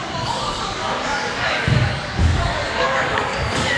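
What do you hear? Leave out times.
Indoor soccer game in a large hall: players' voices calling out across the pitch, with sharp thuds of the ball being kicked and striking the boards now and then.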